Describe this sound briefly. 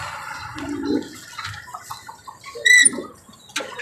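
Scattered knocks and rustling from a pickup truck loaded with cattle.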